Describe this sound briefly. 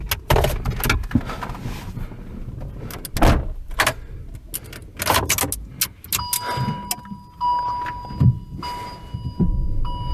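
Clicks, rattles and knocks of a person handling keys and controls inside a Fiat 500e electric car.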